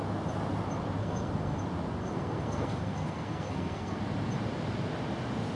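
Steady low rumble of outdoor background noise. Through the middle, a faint high tick repeats about twice a second.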